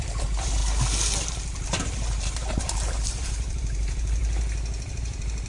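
Water splashing and sloshing around people wading through a pond, under a steady low wind rumble on the microphone that eases about four and a half seconds in.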